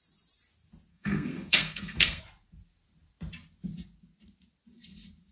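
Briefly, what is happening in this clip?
Handling noises of a four-piece fly rod being put together: short knocks, rubs and scrapes as the sections are handled and joined.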